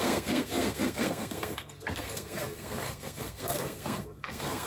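A cloth rubbing and pressing a thin PVC wall panel flat against the wall as it is glued on, in quick repeated strokes.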